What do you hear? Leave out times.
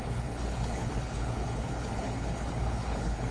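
A steady low-pitched rumbling hum that holds at one level throughout, with no distinct knocks or clicks.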